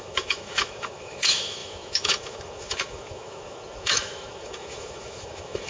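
Sharp metallic clicks and clanks from the steel anti-aircraft tripod of a Breda Model 37 machine gun as its leg fittings are tightened and set by hand, coming irregularly, with two louder clanks a little under one and a half seconds in and about three and a half seconds in.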